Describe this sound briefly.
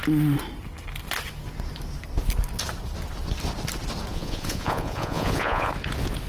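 Window tint film being trimmed with a blade and handled on a workbench: scattered crinkles, taps and clicks over a steady low hum.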